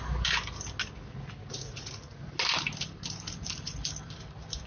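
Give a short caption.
Hard plastic clicks and knocks as a hand pressure sprayer's pump head is unscrewed from its bottle and set down.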